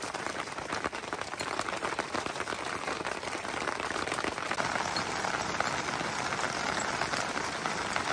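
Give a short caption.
Heavy rain falling in a steady hiss.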